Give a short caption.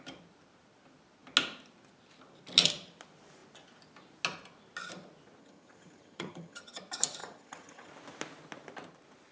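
A metal pick scraping and clicking against the steering column's lock plate and its retaining pin as the pin is worked out of its groove on the steering shaft. The small metallic clicks and scrapes come at irregular intervals.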